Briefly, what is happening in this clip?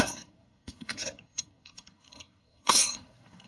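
Sharp metallic clanks and clinks of steel tools and the magneto flywheel rotor as the rotor is worked off a motorcycle engine's crankshaft with a Y-shaped holder and puller. There are about five separate clanks.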